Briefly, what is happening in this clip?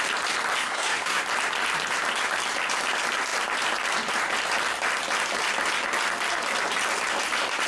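Small audience applauding steadily, a dense patter of hand claps.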